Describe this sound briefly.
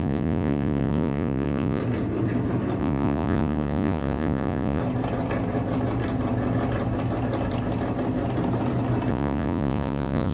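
Motor-driven meat grinder running steadily, a constant low mechanical hum as it pushes soft jelly out through its plate.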